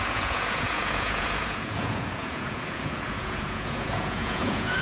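Diesel engine of a crane lorry running steadily while its hydraulic loader crane lifts an underground waste container. A faint high steady whine over the engine fades about two seconds in.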